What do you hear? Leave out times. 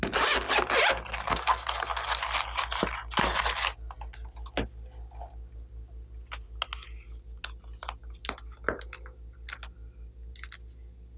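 Hand-made sounds of slime play.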